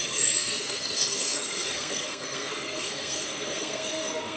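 Indian Railways passenger coaches rolling past along a platform: the steady noise of wheels running on the rails, with thin high-pitched wheel squeals over it.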